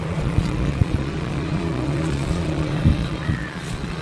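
A steady low motor drone, with a few light knocks over it, the sharpest about three seconds in.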